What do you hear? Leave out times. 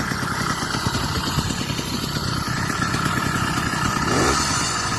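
Small 80cc two-stroke bicycle engine running.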